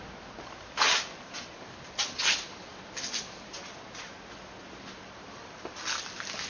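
Footsteps crunching and rustling through dry fallen leaves: a few scattered steps, then a quicker run of them near the end.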